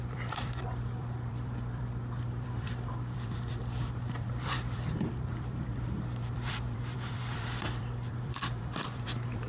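Knife blade cutting and scraping along the sealed lid seam of a styrofoam shipping box: a scatter of short sharp scrapes and clicks, the sharpest near the start and about eight and nine seconds in, over a steady low hum.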